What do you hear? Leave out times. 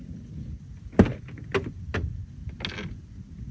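Handling clatter: a few short clicks and knocks.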